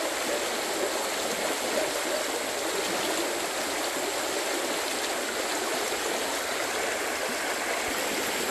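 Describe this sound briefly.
Steady rushing of flowing water, with a few faint clicks and knocks scattered through it.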